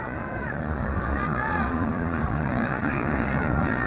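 Stadium crowd noise at a college football game: a steady din with many overlapping high shouts and whoops rising and falling above it as the play gets under way.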